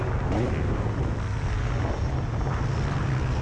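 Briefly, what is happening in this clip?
Motocross bike engine at race pace, heard from on board, its pitch climbing and dropping again and again as the rider accelerates, shifts gear and backs off.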